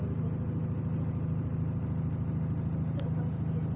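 A bus engine heard from inside the passenger saloon, running with a steady low drone at idle. A single short tick sounds about three seconds in.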